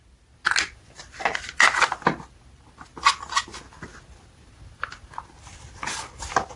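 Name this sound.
chair assembly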